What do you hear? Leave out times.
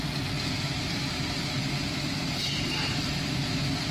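Steady low mechanical hum of kitchen noise at the stove.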